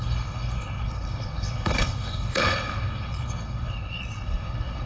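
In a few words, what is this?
softball catch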